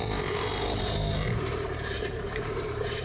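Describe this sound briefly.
Water buffalo being hand-milked: jets of milk squirting into a steel bucket already partly full of milk.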